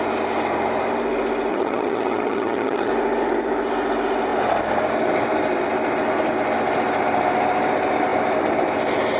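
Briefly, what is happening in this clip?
T-150 tractor's diesel engine running hard under load while the tractor, hitched to harrows, slips its wheels in deep mud. Its note shifts a few times as the revs change.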